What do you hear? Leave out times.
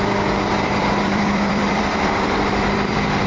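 Ship's engine-room machinery running: a loud, steady mechanical din of diesel engines, pumps and electric motors.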